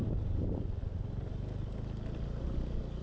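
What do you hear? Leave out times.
Small motor scooter engine running steadily while riding.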